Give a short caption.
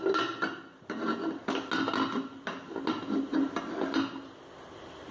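Metal pressure cooker knocking and scraping in the frying pan it sits in as it is shifted into place by its handle.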